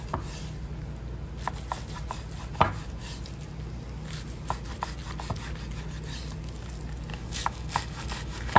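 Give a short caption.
Chef's knife on a wooden cutting board: slicing raw bacon.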